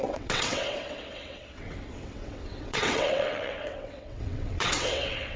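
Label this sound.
impact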